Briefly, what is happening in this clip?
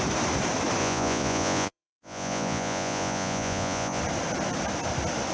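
River rapids rushing steadily over rocks.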